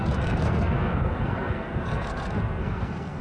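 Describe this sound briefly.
Boeing 787-8's twin turbofan engines at takeoff power as the airliner rolls, lifts off and climbs past. A whine slowly falls in pitch.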